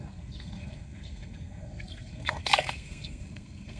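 Brief splash and slosh of water about two and a half seconds in, as a small jaguar cichlid held by the lip is let go and swims off, over a steady low rumble.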